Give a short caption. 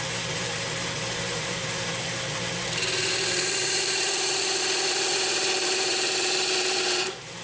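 Wood lathe running as two parting cuts are made into a spinning wooden spindle, one with a narrow 1/16-inch parting tool and one with a 1/8-inch parting tool: a steady hissing, scraping cut over the lathe's hum.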